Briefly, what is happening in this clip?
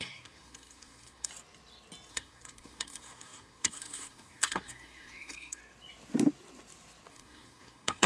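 Scattered light clicks and metallic clinks of a hinged steel-wire grill basket being handled and closed over raw pork ribs.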